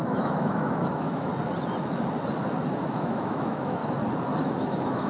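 A steady low rumble of distant traffic, with a few faint high chirps over it.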